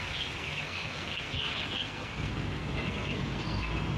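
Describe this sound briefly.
A chorus of many caged birds chirping and calling at once, short overlapping calls throughout.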